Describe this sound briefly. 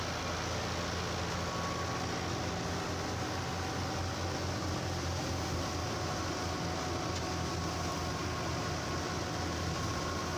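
Fiat 640 tractor's four-cylinder diesel engine running steadily under heavy load, driving a wheat thresher, mixed with the thresher's drum and blower whirring as wheat is fed in.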